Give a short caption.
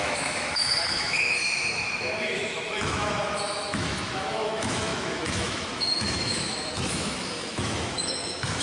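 A basketball bouncing on a hardwood gym floor, with sneakers squeaking in short high squeaks as players run. The sound echoes in a large hall.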